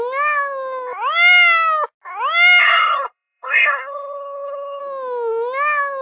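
Kitten meowing in long, drawn-out, wavering mews, with two louder, higher meows back to back about one and a half to three and a half seconds in.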